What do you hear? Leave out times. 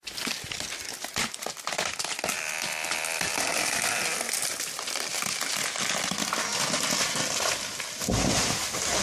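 Wood and branches cracking and breaking in a dense, continuous crackle, cutting in suddenly after a short quiet spell.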